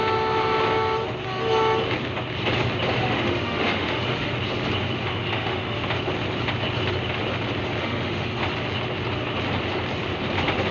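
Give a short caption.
Locomotive running at speed along the track, heard from its front end as a steady loud rumble.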